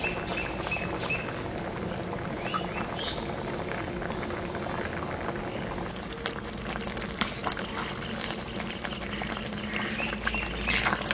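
Rice and wild mushrooms boiling in a wide metal pan, bubbling and popping steadily. Near the end a ladle stirs through the thick rice and knocks against the pan.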